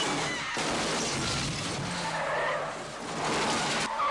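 A car crashing and sliding upside down on its roof, metal scraping and grinding along the road in several loud surges.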